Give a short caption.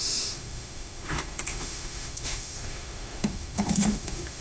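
Scattered clicks and light knocks of test leads being clipped onto a fence energizer's terminals and a handheld fence voltmeter being handled.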